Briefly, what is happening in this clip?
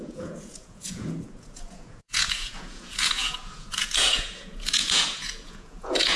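Kitchen knife chopping red onions on a bare stone countertop.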